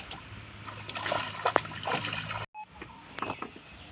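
Water splashing and sloshing at the surface where a large fish has just been let go from a boat and is thrashing away, with a few louder splashes in the middle. The sound cuts off abruptly just over halfway through, leaving only quiet background with a couple of small clicks.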